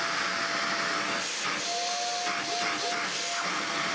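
Hoover Jovis 550-watt corded handheld vacuum running on its turbo setting, the motorised brush bar in its nozzle switched on: a steady loud rush of air with a steady whine. A few brief surges in the hiss come between about one and a half and three and a half seconds in.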